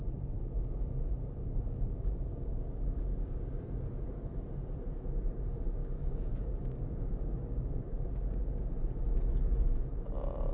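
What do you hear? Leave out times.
Tyre and road noise heard inside the cabin of a Tesla Model Y electric car cruising on the freeway: a steady low rumble with no engine note.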